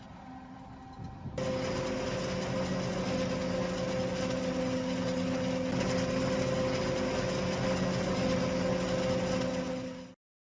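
New Holland FR500 forage harvester and tractor engines running while chopping maize. About one and a half seconds in, this switches suddenly to a louder, steady machine drone with a constant high whine, which cuts off abruptly near the end.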